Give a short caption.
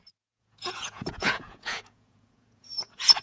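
Puppies yapping with short, high-pitched squeaky calls, coming in clusters with brief pauses between them.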